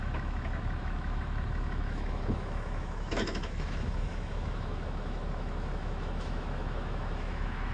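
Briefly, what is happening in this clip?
Duramax diesel engine of a GMC Sierra pickup idling steadily.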